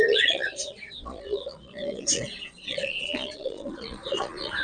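Domestic pigeons cooing in their nest boxes, a continual low murmur of overlapping coos, with a few higher chirps mixed in.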